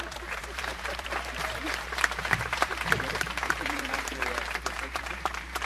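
Audience applauding: many separate hand claps, sparse enough that single claps stand out, over a steady low hum.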